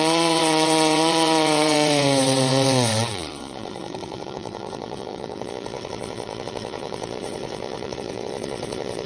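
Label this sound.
chainsaw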